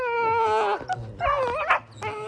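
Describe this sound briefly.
Belgian Malinois puppies yelping and whining over and over, short wavering high-pitched calls in quick succession, as they play-bite and tug at clothing.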